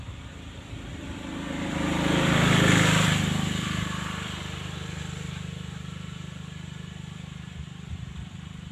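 A motor vehicle passing close by: engine and road noise swell to a peak about three seconds in, then fade, leaving a low, steady engine hum.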